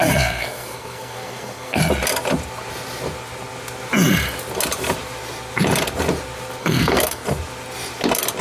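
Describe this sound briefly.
Hand ratchet and socket working a tight seat-mounting bolt.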